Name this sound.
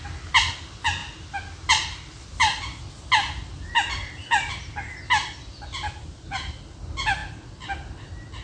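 goose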